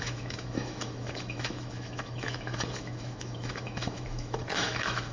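Tarot cards being shuffled by hand: a run of small papery flicks and clicks, with one sharper snap about four seconds in as a card comes free of the deck.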